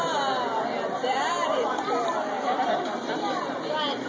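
Several people talking at once: indistinct, overlapping chatter with no words standing out.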